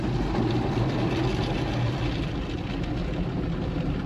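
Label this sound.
car wash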